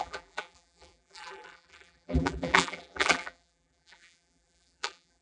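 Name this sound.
raw meat handling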